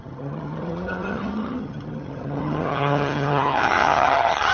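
Dodge Charger SRT's V8 revving hard, climbing in pitch, with its tyres breaking loose into a loud squeal over the last second or two as the car slides sideways.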